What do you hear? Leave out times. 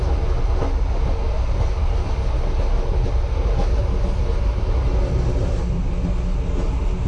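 Passenger train running along the line, a loud steady rumble of wheels on rail heard from inside the carriage.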